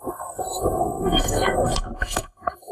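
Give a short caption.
Handling noises at a wooden chicken coop door.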